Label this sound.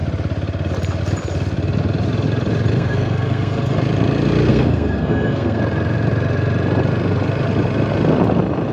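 motorcycle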